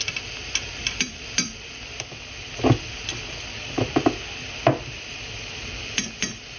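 A spoon clicking and tapping against a nonstick pan as crushed garlic is dropped into the water with the pork, about a dozen scattered knocks. A steady hiss runs underneath.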